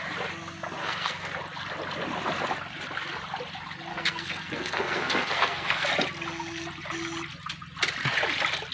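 Shallow water trickling and splashing in a concrete irrigation canal, over a steady low hum, with a few short low beeps.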